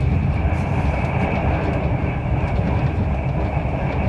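Steady running rumble of a moving train, heard from inside the carriage.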